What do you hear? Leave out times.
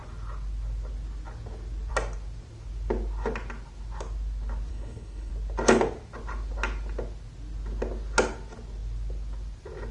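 Magnetic rods and metal balls clicking together as pieces snap into place on a magnet construction, with irregular sharp clicks, some in quick clusters, and a few brief scraping slides of metal on metal.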